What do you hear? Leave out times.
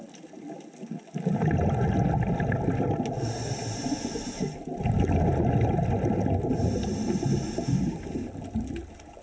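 Scuba diver breathing through a regulator underwater.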